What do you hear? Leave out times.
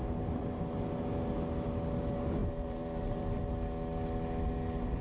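Motorboat engine running at speed, with rushing water and wind noise.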